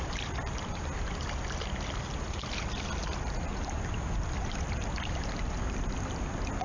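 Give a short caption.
Shallow river water splashing and sloshing as a hooked fish thrashes near the surface and is taken in hand, over the steady run of the river.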